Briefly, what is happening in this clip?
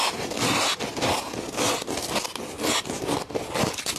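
Mouthfuls of freezer frost being bitten and chewed, a dense run of squeaky, crackly crunches close to a clip-on microphone.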